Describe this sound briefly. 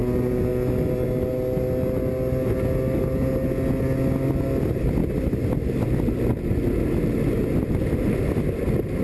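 Mazda RX-7 FC's 13B rotary engine at full throttle, heard from inside the race car's cockpit.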